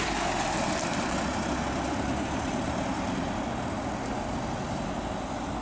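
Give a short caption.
Engines of Mercedes-Benz rescue vans idling and driving off, with vehicles passing close at times.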